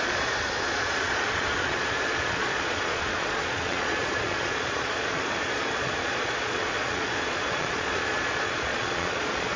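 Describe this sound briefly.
Handheld hair dryer running steadily, a constant rush of blowing air with a faint high whine from its motor.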